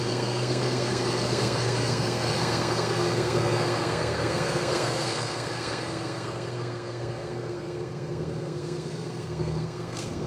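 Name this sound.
tractor engine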